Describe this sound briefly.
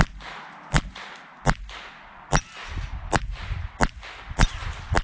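Rifle shots heard from beside the target downrange.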